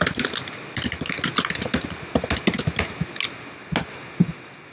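Typing on a computer keyboard: a fast run of key clicks, thinning to a few separate clicks near the end.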